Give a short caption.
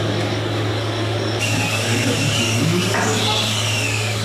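Small electric motors and drives of radio-controlled model construction machines running with a buzzing whine.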